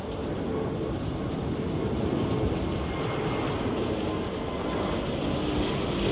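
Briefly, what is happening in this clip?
A British Airways Boeing 787 Dreamliner's twin Rolls-Royce Trent 1000 engines at take-off thrust as the jet climbs away.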